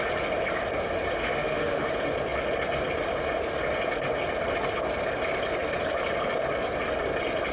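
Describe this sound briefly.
Steady low hum and hiss of background noise with a few faint ticks.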